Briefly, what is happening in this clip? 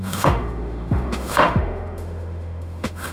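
A chef's knife slicing cabbage thinly on a wooden cutting board, knocking the board with each stroke.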